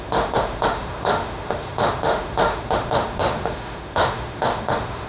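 Writing on a green board, stroke by stroke: short sharp ticks and taps of the writing tip against the board, about two or three a second, which stop shortly before the end.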